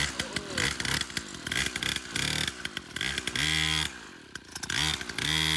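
Kids' pocket dirt bike's small 49cc petrol engine catching suddenly, then revved in repeated throttle blips that rise and fall in pitch, with two longer holds at high revs about three and five seconds in.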